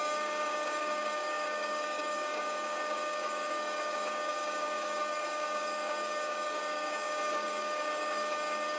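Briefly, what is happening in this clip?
Ringtech RTL-4000 CNC lathe with a rotating live tool cutting a part under flood coolant.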